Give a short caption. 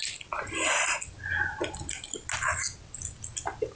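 A person eating noodles with a fork: irregular chewing and mouth sounds, broken by small sharp clicks.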